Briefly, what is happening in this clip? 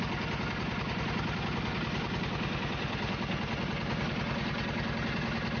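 A boat's engine running steadily and loudly at constant speed.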